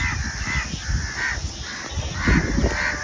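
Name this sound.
crow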